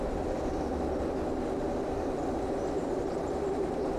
Almada, Portugal - Bridge cars and birds
Sounds of cars crossing the Tagus (tejo) river through bridge, a train and nearby birds. Recorded with a MS stereo set (AKG CK91/94) into a Tascam dr-70d.
18 March 2015, 11:42